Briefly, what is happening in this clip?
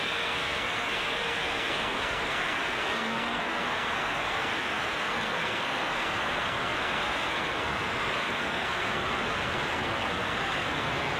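In-flight noise of an RC electric ducted fan jet picked up by its onboard camera: a loud, steady hiss like static from fan and wind rush.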